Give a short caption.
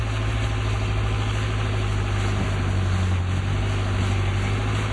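A boat's engine running with a steady low drone while the boat is under way, with a loud rush of wind and water over it.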